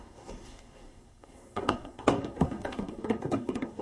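A screwdriver undoing screws from the sheet-metal heater cover on the back of a Zanussi tumble dryer: metal clicking, grinding and rattling that start about two seconds in.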